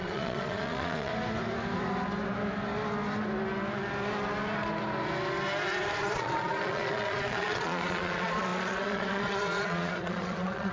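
A pack of WTCC touring cars racing past at high revs, several engines running at once with their pitches shifting up and down.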